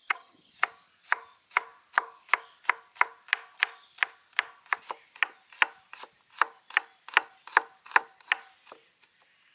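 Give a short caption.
Chef's knife chopping through garlic cloves onto a wooden cutting board.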